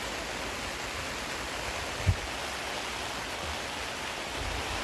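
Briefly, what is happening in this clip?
Heavy rain falling, a steady even hiss, with a few brief low thumps.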